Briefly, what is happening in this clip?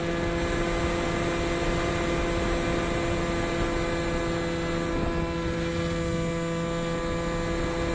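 Motor of a depron foam RC model F-22, heard from a camera on board in flight: a steady whine over rushing air.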